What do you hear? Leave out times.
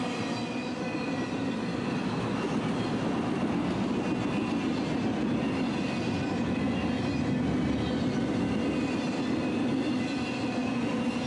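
Double-stack intermodal freight cars rolling past at close range: a loud, steady rumble of steel wheels on rail, with thin high squealing tones running over it.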